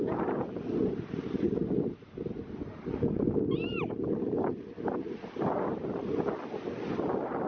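Wind buffeting the microphone in a steady rumble. About four seconds in, a short high call rises and falls once.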